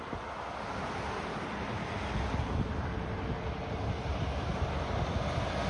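Road traffic passing close by: a car, then a MAN articulated lorry approaching, its diesel engine and tyres rumbling louder and louder toward the end, with wind buffeting the microphone.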